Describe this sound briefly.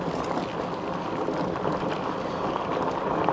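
Mountain bike being ridden: steady rolling noise with a few sharp clicks and rattles from the bike.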